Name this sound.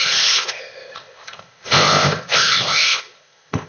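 cordless driver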